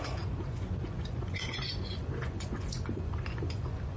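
Light clicks and taps from handling a hollow beef marrow bone and a thin stick used to dig out the marrow, with a louder, sharper clatter about one and a half seconds in.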